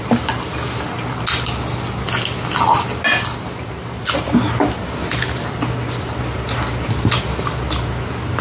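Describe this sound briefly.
Metal fork clinking and scraping against a glass plate, with chewing and mouth sounds, in scattered sharp clicks and taps.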